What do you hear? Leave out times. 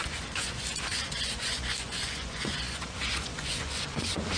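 Long-handled car wash brush scrubbing wet, soapy car bodywork: a run of short scratchy rubbing strokes, with a few sharper knocks.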